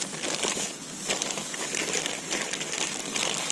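Brown paper bag rustling and crinkling as hands rummage in it, in a quick run of irregular crackles.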